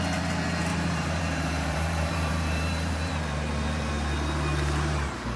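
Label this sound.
truck engine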